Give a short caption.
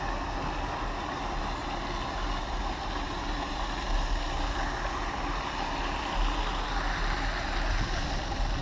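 Bicycle riding along a tarmac path: wind rumbling on the microphone over the steady hiss of the tyres.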